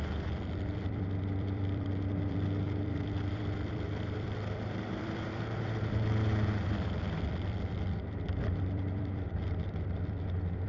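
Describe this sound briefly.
Motorcycle engine running on the move.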